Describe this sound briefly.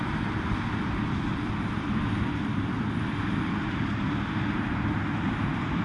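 Claas Dominator 218 Mega combine harvester running while harvesting rapeseed: engine and threshing machinery make a steady mechanical din.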